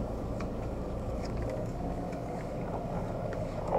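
Steady low hum of a car idling, heard inside the cabin, with faint chewing sounds from a mouthful of sandwich.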